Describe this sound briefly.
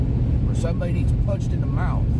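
Steady low road and engine rumble inside the cabin of a moving car, with a few faint short sounds over it.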